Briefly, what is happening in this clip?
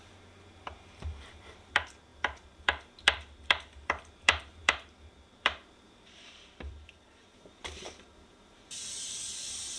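A knife cutting a block of tofu on a cutting board, a quick run of sharp strikes.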